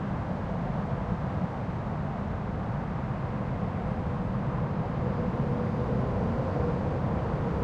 Freeway distant Ambience 405 West LA loop edlarez vsnr
Distant Ambience of 405 highway freeway West Los Angeles edlarez vsnr
405, 405-freeway, Ambience, cars, distant, freeway, highway, LA, Los-Angeles, traffic, west-LA